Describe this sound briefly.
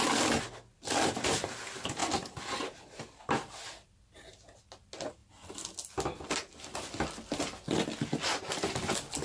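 Unboxing: a cardboard shipping box is opened and the plastic-wrapped packaging inside is handled and torn open. The sound is crinkling, tearing and rustling in irregular bursts, with sharp snaps and a few short pauses.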